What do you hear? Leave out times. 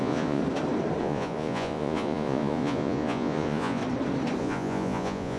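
Irish Rail 201 class diesel locomotive passing at speed with a train of InterCity coaches.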